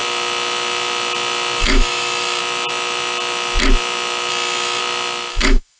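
A steady droning hum with three heavy, deep thumps about two seconds apart, a slow dramatic pulse. Everything cuts off suddenly just before the end.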